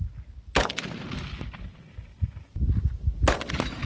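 Lightweight AR-15 rifle fired twice, about two and a half seconds apart, each shot cracking and then echoing away.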